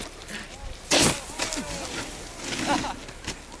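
A snowboard hitting the snow hard about a second in as the rider lands a jump over a tyre and goes down, after a smaller knock right at the start.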